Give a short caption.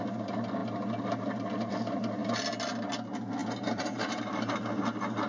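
Nihon Chouriki VA-20 vegetable cutter running empty, its electric motor humming steadily while the cutting disc spins.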